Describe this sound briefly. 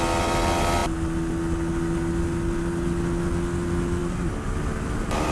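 TVS Apache RTR 160 2V's single-cylinder engine held at high revs in top gear near its top speed, a steady engine note with little change in pitch, over heavy wind rush on the microphone.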